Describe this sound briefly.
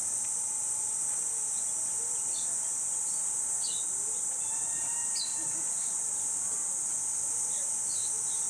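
Steady, high-pitched shrilling of cicadas in a summer chorus, with short high chirps scattered over it.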